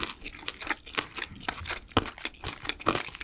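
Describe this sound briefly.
Crunching and chewing close to the microphone as bites are taken from a fried savoury doughnut topped with potato, chicken and jalapeño: many irregular crisp crackles from the fried crust, with the chewing running on between bites.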